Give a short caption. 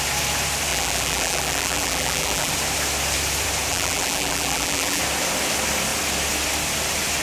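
A steady, even hiss of falling water.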